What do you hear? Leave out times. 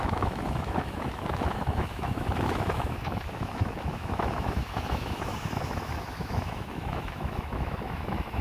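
Sea waves washing and breaking against a rocky shore, with gusty wind rumbling on the microphone.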